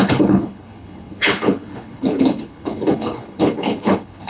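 A light fitting and its wires being worked into the hole in a plaster ceiling rose: a string of about six short scrapes and rubs, the loudest right at the start.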